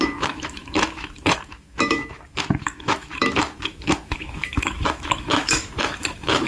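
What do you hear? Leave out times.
A person eating malatang noodles close to the microphone.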